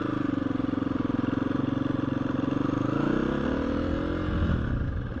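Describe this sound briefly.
KTM 350 EXC-F trail bike's single-cylinder four-stroke engine running under way, its revs rising and falling several times as it changes gear.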